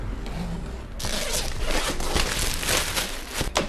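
Packaging on a gimbal box being torn and opened by hand. A quieter rustle gives way about a second in to dense crinkling, tearing and scraping.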